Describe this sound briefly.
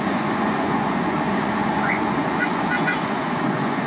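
Steady traffic noise from a busy city intersection.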